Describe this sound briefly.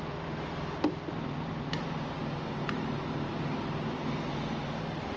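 Four sharp clicks as small LED lights are pushed into rubber grommets in a metal light panel, over a steady low mechanical hum.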